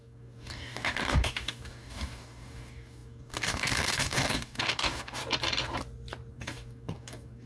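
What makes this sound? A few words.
playing cards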